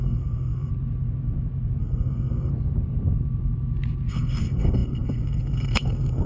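Pickup truck engine idling, a steady low rumble, with rustling and scraping about four seconds in and one sharp click near the end.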